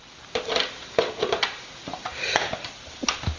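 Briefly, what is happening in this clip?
Plastic lid and pitcher of a Ninja blender clicking and knocking as they are fitted and locked onto the base, in a series of irregular clicks; the blender motor is not running.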